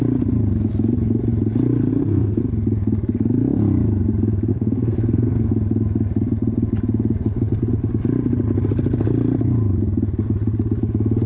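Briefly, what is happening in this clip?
Stomp pit bike's small single-cylinder four-stroke engine running and revving up and down as the bike is ridden over a rough dirt trail, with scattered knocks from the bike over bumps.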